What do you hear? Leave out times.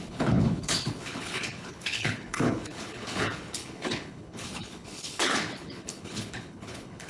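Scattered soft knocks and clatter of eggs and plates being set down on a table.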